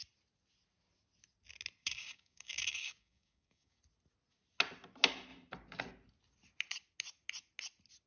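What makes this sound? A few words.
scraping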